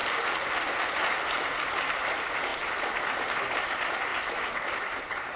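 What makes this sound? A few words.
applause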